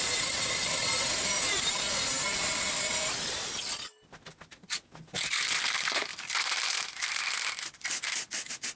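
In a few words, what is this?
spray can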